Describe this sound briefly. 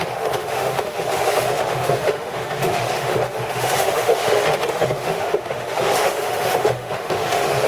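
Gravel and rocks tumbling and rattling inside a rotating plastic 55-gallon drum trommel screen, with a continuous clatter of stones and a steady low machine drone underneath.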